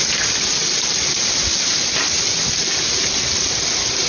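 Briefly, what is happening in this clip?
Sleet falling steadily: an even hiss of ice pellets striking surfaces, with scattered sharper ticks.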